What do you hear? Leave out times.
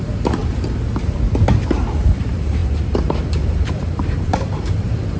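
Tennis rally.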